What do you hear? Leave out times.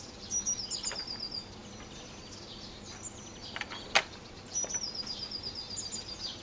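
Songbirds singing.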